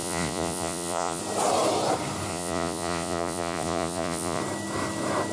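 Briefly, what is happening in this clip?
Numatic Henry HVR200A canister vacuum cleaner running, a steady motor hum under a rushing suction noise that swells and drops several times as it is worked over carpet.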